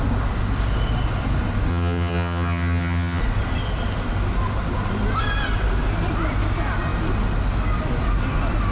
Quiet sunday in Kiel around noon. Gulls always looking for a snack to steal from people in a near cafe, pedestrians, some traffic, distant 1:45 PM chimes of the town hall clock. Sony PCM-A10 recorder with Soundman OKM II Klassik microphone and furry windjammer.